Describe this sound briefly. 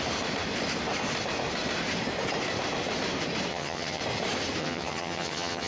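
A JR Freight EF210 electric locomotive comes past.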